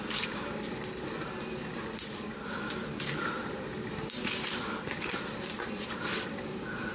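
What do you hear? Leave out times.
Small cardstock pieces handled and foam adhesive dots pressed onto their backs: scattered light clicks and taps with soft paper rustling.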